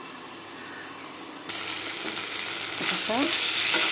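Spiced cauliflower frying in a pan, sizzling, with a spatula stirring through it. The sizzle is faint at first, jumps up abruptly about halfway through, and grows louder near the end.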